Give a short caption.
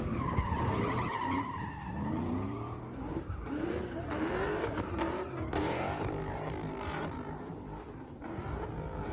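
Car engines revving hard, the revs rising and falling over and over, with tyres squealing as they spin on the pavement: cars doing burnouts and donuts.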